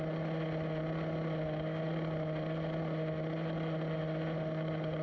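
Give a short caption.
Rovan 1/5-scale petrol RC buggy's small two-stroke engine running at a steady high pitch.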